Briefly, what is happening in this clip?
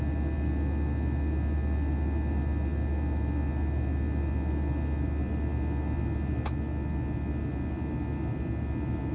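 Jet airliner's turbofan engine heard from inside the cabin during the climb after takeoff.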